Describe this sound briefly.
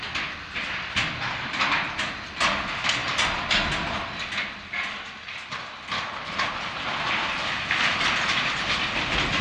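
Steel-truss building frame giving way as it is pulled down with cables.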